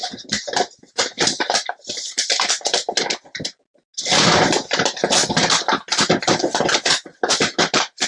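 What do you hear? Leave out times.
Stiff kraft paper bag being folded and handled along its creases: irregular crinkling and rustling of paper.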